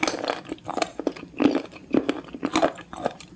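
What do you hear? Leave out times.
Close-miked chewing of a sauce-dipped bite of raw seafood: rapid crunchy, wet bites and chews.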